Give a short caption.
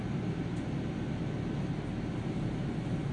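Cabin noise of a Boeing 787-9 in its climb after takeoff: a steady low rumble of its Rolls-Royce Trent 1000 engines and the rushing air, with a faint even hum above it.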